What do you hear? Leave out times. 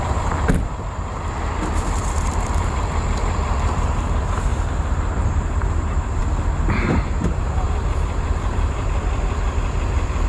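A large engine on a truck or work machine running steadily at a constant speed, with a thin steady whine above its low rumble.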